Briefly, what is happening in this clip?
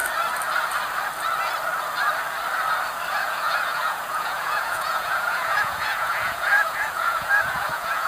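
A large distant flock of geese honking, a continuous massed chorus of overlapping calls.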